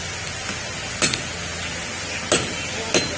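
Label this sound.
goat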